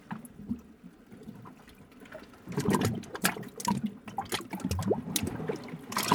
Sound effects > Natural elements and explosions
The sound reproduction of a boiling cauldron, created by recording waves hitting a cavity in the sea rocks. Recorded with a Zoom H1essential